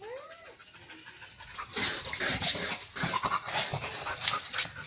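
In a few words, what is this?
dog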